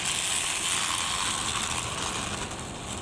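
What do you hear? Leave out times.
Battery-powered Plarail toy train, the Shimajiro Express, running on plastic track: the small motor and gearbox whirring with the wheels clattering along the track.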